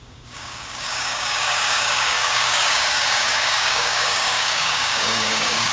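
Loud, steady static hiss from a spirit box radio sweep, swelling in about half a second in and then holding even.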